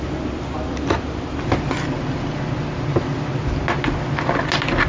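Small sharp clicks and taps of 3D-printed plastic suspension parts being handled and fitted together, a few spaced out and then a quick cluster near the end, the sharpest about four seconds in, over a steady low hum.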